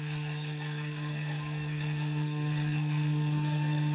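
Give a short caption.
A 5-axis CNC router's spindle running at a steady pitch while its long cutter mills a white foam block.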